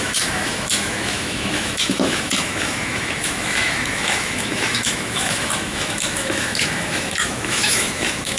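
A person chewing shredded pomelo pulp close to the microphone: scattered wet mouth clicks and smacks, the loudest about two seconds in.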